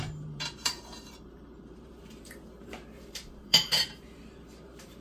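Metal spoon clinking against a metal wok as a spoonful of butter goes in. A loud clink at the start, a few light taps, then two sharp clinks close together about four seconds in.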